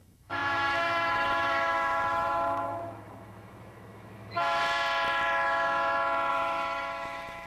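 Diesel locomotive air horn sounding two long blasts, the second starting about four and a half seconds in and fading away near the end.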